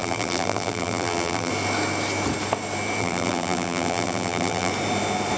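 Steady hum of commercial kitchen machinery running, a constant low drone with a thin high whine held above it.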